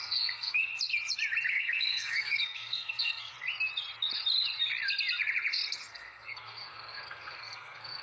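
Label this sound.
bird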